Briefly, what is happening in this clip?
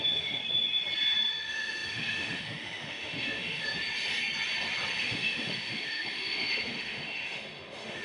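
Indian Railways passenger coaches rolling past close by, their wheels squealing in several steady high-pitched tones over the clatter and rumble of the bogies, as the train takes the curve into the station loop line.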